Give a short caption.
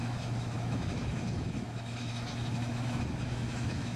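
Large diesel engines of maize harvesting machinery running steadily under load, a constant deep hum over a rushing, mechanical noise.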